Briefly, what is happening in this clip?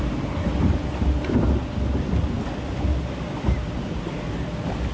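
Wind buffeting the microphone in a low rumble over water sloshing around a log flume boat drifting along its channel.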